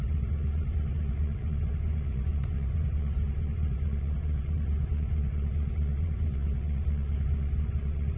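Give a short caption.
A steady low rumble with a faint hiss above it, unchanging and without distinct events.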